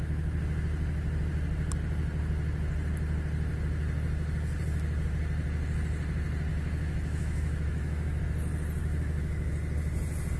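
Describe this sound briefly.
A steady, low engine rumble that holds an even level throughout.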